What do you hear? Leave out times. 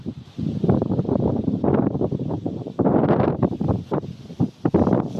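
Wind buffeting the microphone in uneven gusts.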